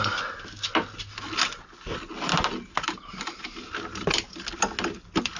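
A large plastic zip tie being fed around a steel ATV frame and pulled through its head by hand, clicking in short irregular runs mixed with handling rattles.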